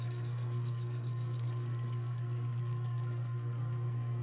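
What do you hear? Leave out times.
Metal lathe running with a steady hum while a boring bar cuts inside the bore of the chucked workpiece.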